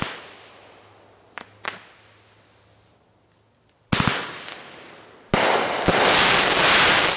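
Great Grizzly Bravo 500-gram firework cake: a few sharp pops as a crackle tail dies away, a short lull, then a loud shot about three and a half seconds in and another about a second and a half later. The second is followed by a dense crackling rush lasting about two seconds, with a few pops in it.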